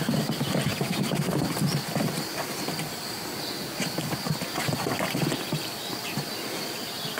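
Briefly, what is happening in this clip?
Kittens scampering and pouncing around a cardboard box: faint spells of quick, light pattering taps and scuffles from their paws, coming in three bursts.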